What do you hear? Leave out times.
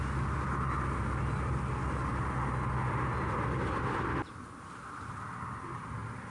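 Low engine drone of heavy road traffic.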